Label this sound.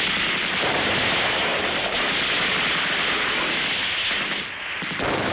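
gunfire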